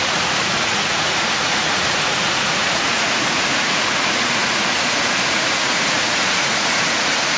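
Small mountain stream pouring over rocks and logs in a series of cascades: a steady rush of white water.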